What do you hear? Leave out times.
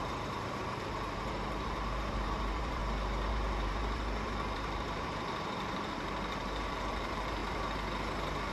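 Scania R440 tractor unit's straight-six diesel engine idling steadily, with a constant whine over the low rumble.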